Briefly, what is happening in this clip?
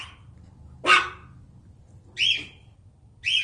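Dog barking repeatedly.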